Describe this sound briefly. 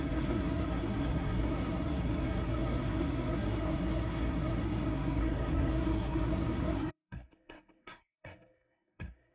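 Windstorm stand-on leaf blower running steadily as it is driven over the lawn, blowing grass clippings: a loud, unbroken engine drone with a constant whine from the fan.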